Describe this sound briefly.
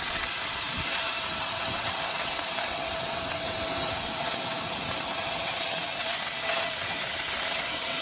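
A 30 kW fiber laser cutting 30 mm aluminium plate, a steady hiss of assist gas jetting through the cut.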